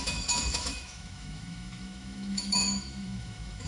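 Small wire whisk stirring in a ceramic bowl, light rapid clinking for about the first second. Then a single sharp, ringing clink of metal against a ceramic bowl about two and a half seconds in.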